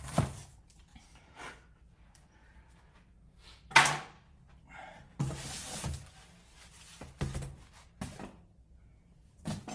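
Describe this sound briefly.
Cardboard shipping box being cut open with a utility knife and its flaps pulled open: scraping and rustling of tape and cardboard in irregular bursts.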